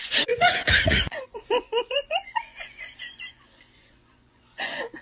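A person laughing in quick repeated bursts, broken by a short low thud, then lighter giggling that rises and falls in pitch, a quiet second, and laughter again near the end.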